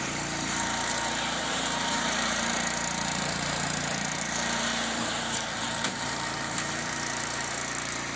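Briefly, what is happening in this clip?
Hover lawn mower running at full speed as it floats on its air cushion over concrete: a steady small-engine drone with a high whine.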